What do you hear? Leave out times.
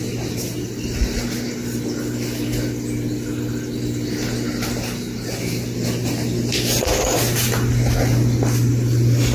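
A golden retriever puppy moving about on a hardwood floor.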